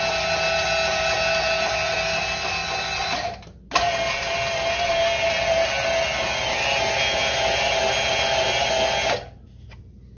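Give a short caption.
Priest Tools power-lift motor turning the PM-727V mill's Z-axis lead screw, moving the headstock with a steady electric whine.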